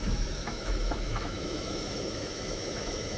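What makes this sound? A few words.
knife chopping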